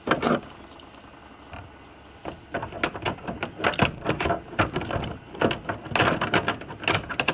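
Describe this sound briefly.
Irregular clicks, knocks and clatter of plastic toy trains being handled on a tabletop layout.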